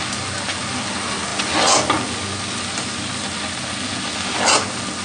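Thick palmyra palm fruit pulp simmering in a steel kadai with a steady sizzling hiss, stirred twice with louder swishes about one and a half seconds in and near the end.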